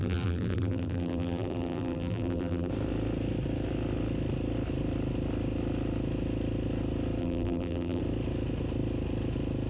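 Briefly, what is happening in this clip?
Sport quad engine heard from a camera mounted on the moving ATV, running at a steady pitch while cruising.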